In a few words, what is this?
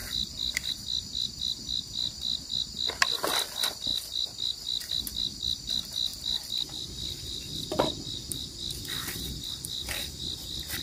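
insects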